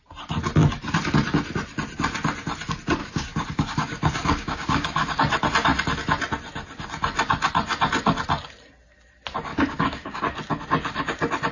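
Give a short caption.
A small blue tool rubbed quickly back and forth over the surface of a printed picture board, making a fast, steady scratching.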